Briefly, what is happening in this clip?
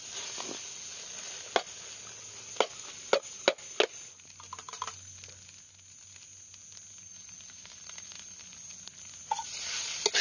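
Metal spatula scraping and knocking against a steel wok as rice is stir-fried, over a steady sizzle.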